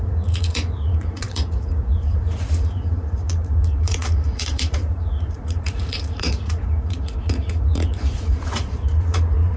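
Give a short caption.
Flint Ridge flint being pressure flaked.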